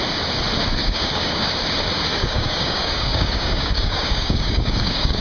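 Wind buffeting the microphone over the steady rush and splash of water along a moving sailboat's hull.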